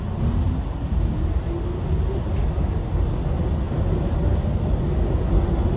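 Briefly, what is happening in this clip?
R62A subway train running on the Lexington Avenue line.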